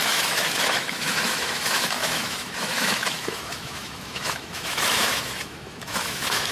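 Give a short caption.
Dry banana leaves crackling and rustling, again and again, as they are pulled off a pile and tossed aside.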